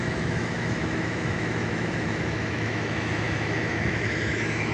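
Heavy diesel earthmoving machinery running at a steady engine speed: a continuous low engine drone with a hiss over it.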